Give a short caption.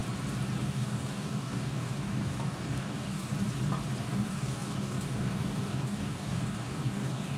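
Sliced onion and ginger sizzling in a little hot oil in a stainless steel saucepan.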